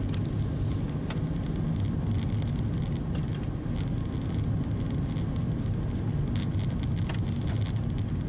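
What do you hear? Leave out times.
A car driving at a steady speed: a continuous low rumble of engine and road noise that holds even throughout.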